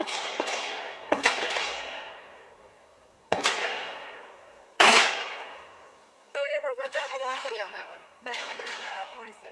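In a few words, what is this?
gunshot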